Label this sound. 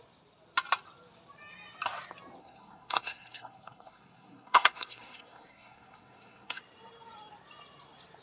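spoon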